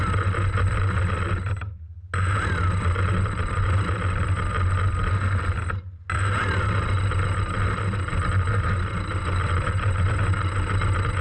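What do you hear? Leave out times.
Phantom quadcopter's motors and propellers spinning steadily at low speed while the drone sits in grass, a high steady tone over a low hum.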